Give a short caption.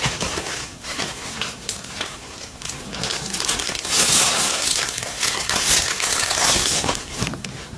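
Thin plastic packaging wrap crinkling and rustling in irregular bursts as it is handled and pulled off a bathroom scale, with an occasional knock.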